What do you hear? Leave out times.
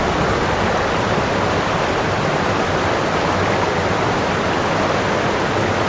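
Steady, loud rushing noise, even from low to high with no tones or rhythm.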